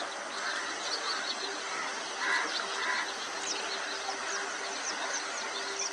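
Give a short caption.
Many birds calling together in a dense chorus of short, high, falling chirps, with a few louder, harsher calls now and then and a steady low hum underneath.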